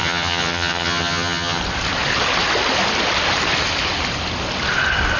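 Ujjayi breathing: a slow, soft, ocean-like hiss of air through a narrowed throat, swelling and fading about halfway through. Under it is a low steady rush of sea surf, and a faint thin steady tone comes in near the end.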